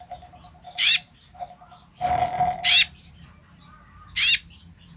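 Caged male Van Hasselt's sunbird (kolibri ninja) giving three short, sharp, high calls with a quick wavering pitch, one every second and a half or so. A brief rough noise comes just before the second call.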